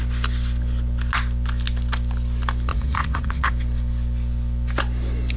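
Handling sounds of a plastic coin capsule with a proof American Silver Eagle being set into its hinged velvet presentation case and the case shut: soft taps and rubbing, one sharp click about a second in and another click shortly before the end. A steady low hum runs underneath.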